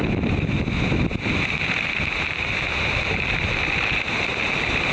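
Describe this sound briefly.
Heavy rain and gusting wind buffeting the microphone, with the wash of cars driving through deep floodwater on the street.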